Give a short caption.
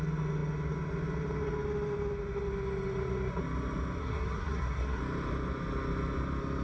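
Locost race car's engine running hard under load in the open cockpit, its pitch repeatedly rising and falling as it accelerates and backs off.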